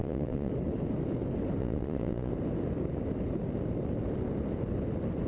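Airflow buffeting an action camera's microphone during paraglider flight: a steady, low rumbling rush of wind noise.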